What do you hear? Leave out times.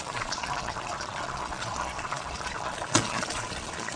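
Thick chicken caldereta sauce simmering in a metal pan.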